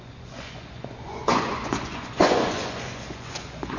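Tennis ball struck by rackets during a rally on an indoor court: two sharp hits about a second apart, each ringing briefly in the hall, and another hit at the very end.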